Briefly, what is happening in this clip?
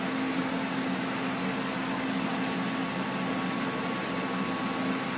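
Steady mechanical hum of a rotating tel kadayıf griddle machine running, a constant low drone with a faint higher whine over it.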